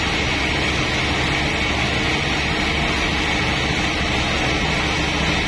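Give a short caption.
Sawmill band saw and its drive running steadily, a loud continuous mechanical din with a low hum underneath, while a trembesi log slab is fed through it on a hand-wheeled carriage.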